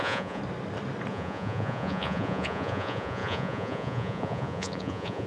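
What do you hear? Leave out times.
A person eating spicy fried instant noodles close to the microphone.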